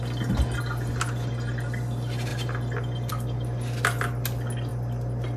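A fork pricking pieces of raw, wet pumpkin: scattered light clicks and wet taps, over a steady low hum.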